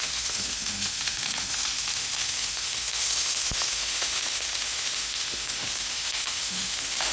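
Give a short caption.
Diced onions frying in hot oil in a skillet: a steady sizzle.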